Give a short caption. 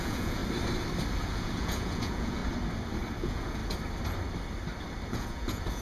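Container wagons of a long freight train rolling past, a steady rumble with the wheels clicking over the rail joints.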